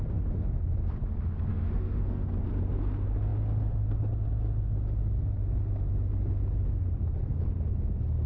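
Side-by-side UTV engine running at a steady trail speed, with tyre and gravel road noise.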